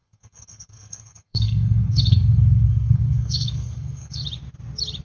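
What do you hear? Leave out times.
A wild bird chirping outdoors.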